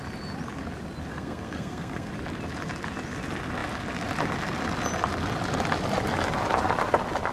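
Crackling, rustling hiss over a low rumble, growing louder in the second half, with a few faint high bird chirps early on.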